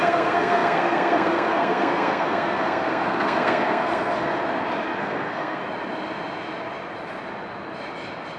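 New York City Subway (C) train pulling away from an underground station into the tunnel. Its wheels rumble and clack on the rails, with a faint motor hum that fades about half a second in, and the whole sound grows steadily quieter as the train recedes.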